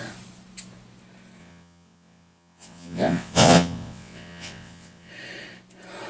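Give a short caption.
Scissors in use on a sticker sheet.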